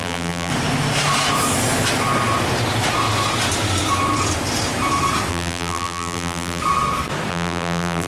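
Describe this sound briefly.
Heavy diesel trucks driving past with engines running and road noise.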